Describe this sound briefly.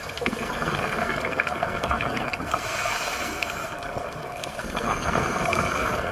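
Underwater scuba breathing.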